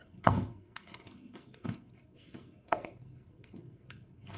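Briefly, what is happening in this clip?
Silicone spatula scraping blended spice paste out of a blender jar and smearing it onto a raw chicken in a pan: scattered knocks and scrapes.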